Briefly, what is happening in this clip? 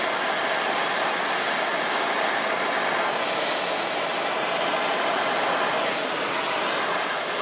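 Propane torch flame hissing steadily, with its level dipping briefly a few times.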